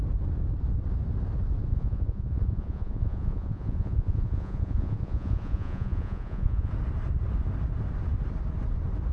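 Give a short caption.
Car driving at highway speed: a steady, heavy low rumble of road and wind noise.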